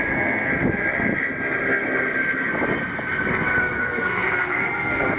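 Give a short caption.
Boeing 747's four jet engines at takeoff thrust as it climbs away just after liftoff: loud, steady jet noise with a high whine that slowly falls in pitch as the airliner passes.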